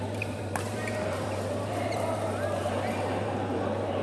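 Badminton hall ambience: overlapping voices of players chattering in the background over a steady low hum, with one sharp racket-on-shuttlecock hit about three-quarters of a second in and a few short high squeaks.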